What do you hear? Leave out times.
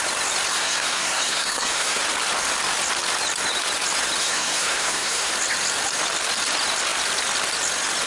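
Short rustles of nylon tent fabric and clicks of tent poles being handled while a dome tent is pitched, over a steady outdoor hiss. A faint high chirp repeats evenly in the background.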